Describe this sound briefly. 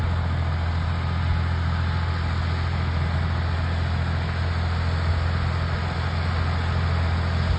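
Ford farm tractor running steadily while pulling a John Deere 410 round baler through hay, its engine drone growing gradually louder as it comes closer.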